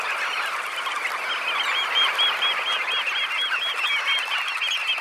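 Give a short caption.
A large flock of red knots calling together at close range.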